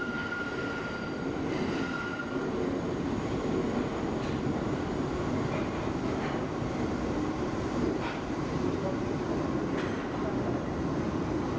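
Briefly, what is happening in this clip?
R62A subway cars of a 1 train moving along the platform: a steady rumble of steel wheels on rail with scattered clicks.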